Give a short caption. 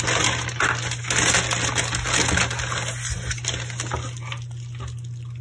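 Clear plastic packaging bag and bubble wrap crinkling as they are pulled open and handled.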